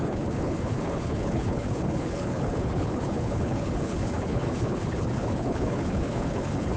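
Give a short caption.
Steady rush of wind buffeting the microphone, with water and engine noise from a boat under way across choppy water.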